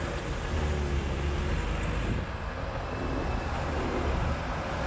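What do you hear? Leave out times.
Car driving through city traffic: steady road and tyre noise with low wind rumble on the action camera's microphone.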